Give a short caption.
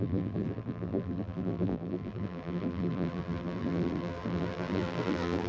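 CFM Shadow microlight's engine and propeller running, the sound changing abruptly several times as the listening position changes.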